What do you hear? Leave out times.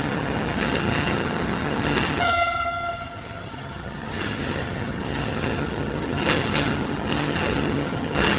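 Steady rumble of trains at a station.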